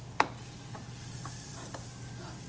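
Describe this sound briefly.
Butter sizzling as it melts in a stainless wok, with a few sharp clicks of a spatula against the pan and a steady low hum underneath.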